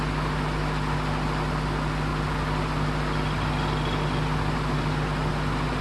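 A steady mechanical hum, a constant low tone over an even rushing noise, with no change.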